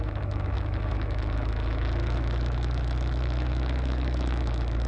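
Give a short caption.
Arctic Cat ATV engine running steadily while riding, a constant low drone whose pitch shifts slightly a couple of times, under a steady hiss of wind and terrain noise.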